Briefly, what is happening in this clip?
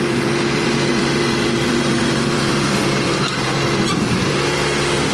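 Engine of a Truxor amphibious weed cutter running steadily at constant speed.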